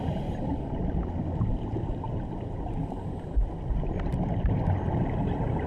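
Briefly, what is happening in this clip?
Underwater sound through a camera housing: a muffled steady rush of water.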